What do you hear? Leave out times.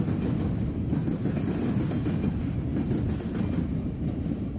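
Freight train cars rolling past: a steady rumble of steel wheels on rail with a repeating clatter.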